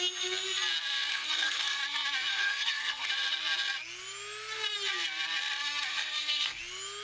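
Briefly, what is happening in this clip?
Dremel rotary tool with a small carving bit grinding into wood, a high motor whine whose pitch sags and recovers again and again as the bit bites in and eases off.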